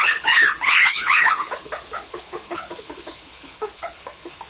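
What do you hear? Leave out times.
Several young puppies yipping and squealing as they play-fight.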